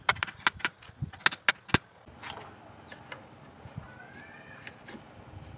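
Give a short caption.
Hammer striking a plastic-handled wood chisel, cutting into a pine board.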